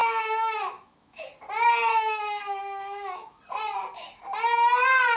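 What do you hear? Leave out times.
Six-month-old baby wailing hard: about five long cries, each arching up and down in pitch, with short gasps for breath between them. This is the crying of a baby fighting being put to sleep.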